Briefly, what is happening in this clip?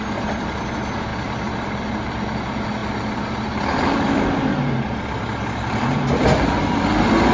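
Mack LEU garbage truck's engine idling steadily.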